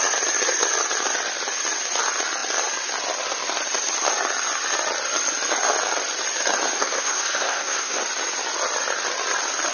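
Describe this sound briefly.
Heavy rain falling steadily, pattering on an umbrella overhead in a dense hiss of drops, with a steady high-pitched insect chorus above it. No thunder is heard.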